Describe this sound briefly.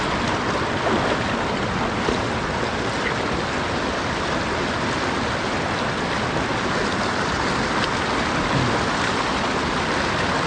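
Steady rushing of a fast creek riffle.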